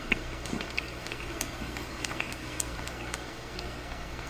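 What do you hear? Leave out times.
Wooden chopsticks clicking and scraping against a ceramic donburi bowl as rice and egg are shoveled from the bowl into the mouth.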